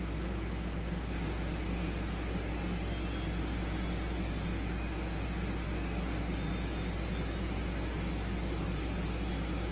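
A steady low hum and rumble that stays even throughout, with no distinct knocks or calls.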